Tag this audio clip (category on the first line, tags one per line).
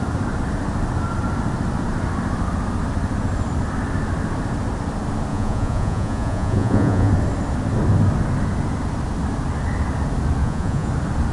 Soundscapes > Nature
soundscape
Dendrophone
data-to-sound
phenological-recording
raspberry-pi
artistic-intervention
field-recording
weather-data
natural-soundscape
sound-installation
alice-holt-forest
modified-soundscape
nature